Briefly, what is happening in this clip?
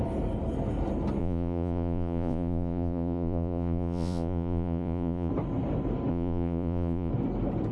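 Crawler bulldozer on the move, heard from inside the cab: the diesel engine runs steadily under the clatter of the tracks, with a few short clicks and knocks.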